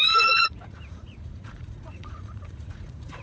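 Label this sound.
chicken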